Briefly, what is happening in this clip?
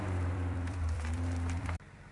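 A small off-road 4x4's engine working hard as it crawls through a creek bed, its pitch rising and falling.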